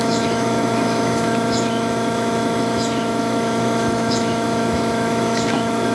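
A steady electrical-sounding hum, with short high chirps, bird-like, about every second and a bit.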